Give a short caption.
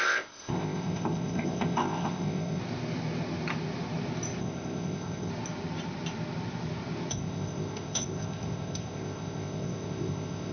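Turning gouge cutting a spinning pine blank on a wood lathe.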